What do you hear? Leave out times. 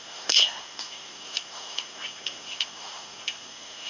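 Small scissors snipping thin printed paper, quiet and intermittent.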